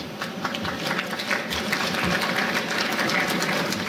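Audience applauding: a dense patter of claps that swells about half a second in and cuts off abruptly.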